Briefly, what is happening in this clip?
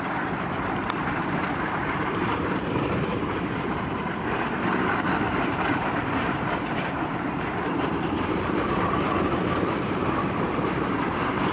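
Small replica ride-on train in motion, giving a steady running and rolling noise with no change in level.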